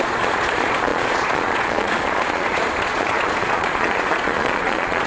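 Indoor crowd applauding steadily, many hands clapping together, in response to a fundraising total being announced.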